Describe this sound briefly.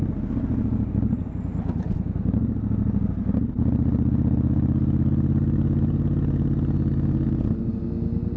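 Triumph Scrambler 1200 XC's 1200 cc parallel-twin engine running through slow city traffic.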